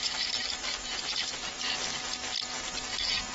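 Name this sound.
carabiner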